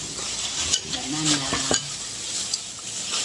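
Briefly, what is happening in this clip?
Metal spoon stirring, scraping and clinking in a ceramic soup bowl, with scattered short clicks of cutlery and dishes over a steady hiss.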